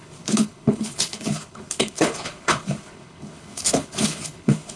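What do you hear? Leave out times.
A large lump of glossy homemade slime being stretched, folded and mixed by hand, making irregular sticky clicks, pops and squelches.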